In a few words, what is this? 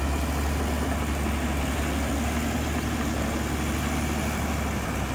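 diesel engine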